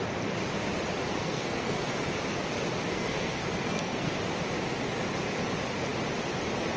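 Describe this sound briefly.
River in spate rushing over rocks through rapids: a steady, unbroken rush of water.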